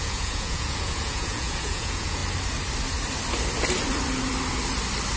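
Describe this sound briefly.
Fountain jet of water splashing into its basin: a steady rushing hiss, with a low rumble of wind on the microphone underneath.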